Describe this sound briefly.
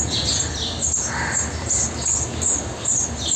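House sparrow nestlings giving a fast, continuous series of thin, very high begging cheeps as an adult comes to the nest hole with food, with adult house sparrows chirping over them now and then.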